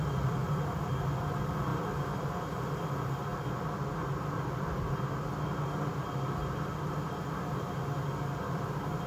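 Steady noise with its weight in a low rumble, starting abruptly and holding even throughout, with no distinct events.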